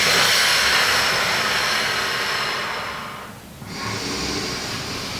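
A woman breathing audibly with the effort of a Pilates roll-up. First comes one long, airy breath that fades out just under three and a half seconds in, then after a brief pause a second, quieter breath.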